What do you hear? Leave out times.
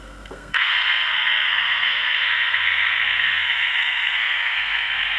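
OO gauge model train running along the track, heard from on board: a steady mechanical running noise from its wheels and gearing on the rails.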